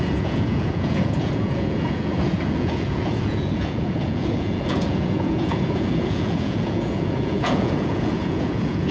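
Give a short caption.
Broad-gauge freight train of covered wagons rolling past, a steady heavy rumble of wheels on rail with sharp clanks and clicks now and then as the wheels cross the rail joints.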